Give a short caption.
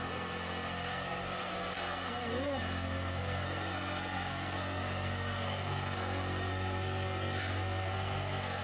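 Petrol brush cutter running steadily while cutting long grass.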